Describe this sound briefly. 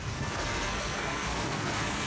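High-pressure water jet pounding on a car's windows and body, a steady rushing hiss heard from inside the car.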